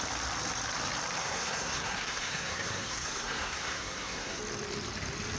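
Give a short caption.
LEGO Power Functions train motors running the locomotive along, a steady whine that wavers a little in pitch, over a constant rattle of plastic wheels on LEGO track.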